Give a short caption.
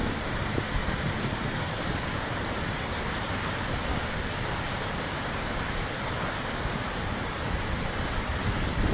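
Tall waterfall with several streams plunging onto rocks: a steady, even rush of falling water.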